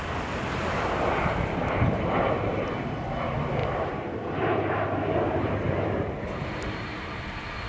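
Jet airliner engines giving a steady drone, with a faint steady tone running through it.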